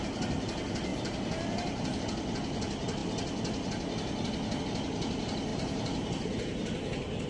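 Diesel locomotive engine running with a steady low rumble as it hauls a passenger train slowly out of the station along the platform.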